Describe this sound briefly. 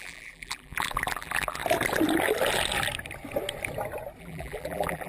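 Swimming-pool water heard from a camera held under the surface.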